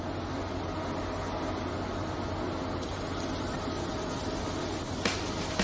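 Steady drone of a fishing trawler's engine and deck machinery as the full trawl net is hauled in, with a few sharp knocks near the end.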